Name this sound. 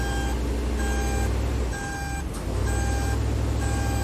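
back-up alarm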